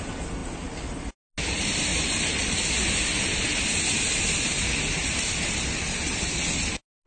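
Steady rain falling: an even hiss. It cuts out briefly about a second in and returns louder, then drops out again near the end.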